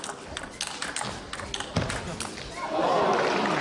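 Table tennis ball being struck back and forth in a rally: a run of sharp clicks off bats and table, some with a duller knock. Near the end a crowd murmurs in the hall.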